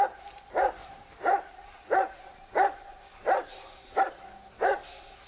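A dog barking nine times in a steady, even rhythm, about three barks every two seconds.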